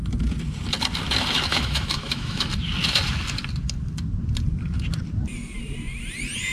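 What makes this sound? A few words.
electric motor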